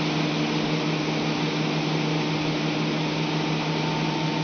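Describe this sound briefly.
A motor running steadily: a constant low hum over an even rush of noise.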